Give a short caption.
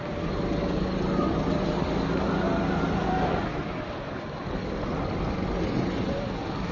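Go-kart engine heard from onboard, its pitch falling as the driver lifts for corners and rising again as it accelerates.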